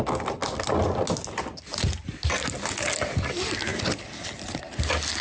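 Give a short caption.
Foil trading-card booster packs crinkling and rustling as they are handled and shuffled together in the hands, with a few sharp clicks among the crackle.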